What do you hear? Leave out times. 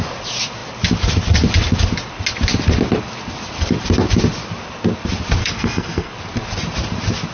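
Hands rolling Play-Doh back and forth on a tabletop into a long rope: irregular soft thuds and rubbing of palm and dough on the table, with a few sharp clicks.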